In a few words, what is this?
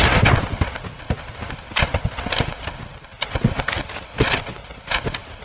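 clicks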